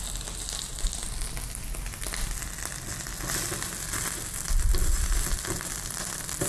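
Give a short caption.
Butter-basted marinated chicken pieces sizzling steadily on a hot perforated grill pan, with scattered sharp crackles as the fat spits.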